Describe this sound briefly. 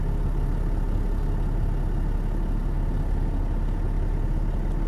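Detroit Diesel Series 60 diesel engine of an MCI D4000 transit coach running steadily, heard from aboard the bus.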